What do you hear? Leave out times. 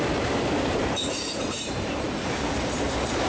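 Freight train of autorack cars rolling past on a curve.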